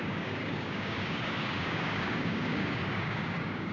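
Jet engines of a Boeing B-52 bomber at takeoff power during its takeoff roll, a steady rushing noise that holds at one level.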